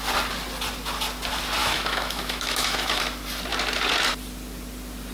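Kitchen paper rustling and a plastic bag crinkling in a run of small clicks as paper towel is spread out and soaked wood ear fungi are laid on it. The handling stops about four seconds in.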